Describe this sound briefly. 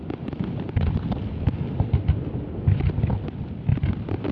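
Large aerial fireworks display: many shell bursts and launches banging in quick, overlapping succession with no pause.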